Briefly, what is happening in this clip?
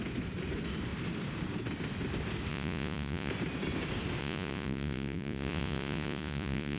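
A freight train of tank cars rolling past at close range: loud, steady wheel-on-rail noise, heaviest in the low range.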